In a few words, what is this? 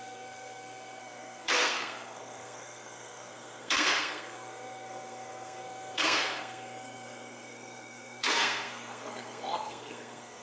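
clacks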